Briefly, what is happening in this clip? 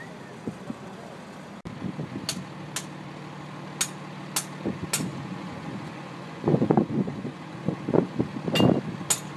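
Oil drilling rig's engines running steadily, with many sharp metallic clanks and knocks from work on the rig floor and a few louder bangs.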